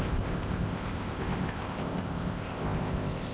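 Wind buffeting the microphone over choppy open water, with a low steady drone underneath that grows a little louder partway through.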